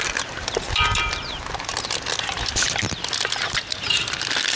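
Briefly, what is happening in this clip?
Wet squishing and rustling of a hand mixing whole dressed pigeons with turmeric in a metal pot.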